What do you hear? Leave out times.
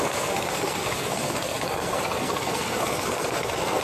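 Long-tail motorboat's engine running steadily at speed, with water rushing and splashing past the hull.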